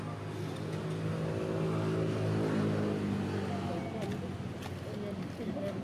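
A motor vehicle's engine passing by, a steady hum that swells to its loudest two to three seconds in and then fades. Short calls that bend up and down in pitch follow near the end.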